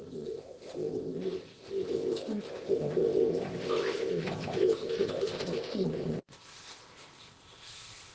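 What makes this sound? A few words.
pigeon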